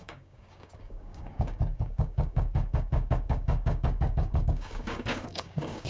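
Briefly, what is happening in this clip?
A sheet of paper rustling as it is laid over the card.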